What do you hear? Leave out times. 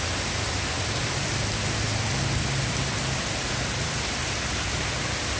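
Heavy rain pouring steadily onto trees, ground and standing floodwater, an even hiss with a low rumble underneath.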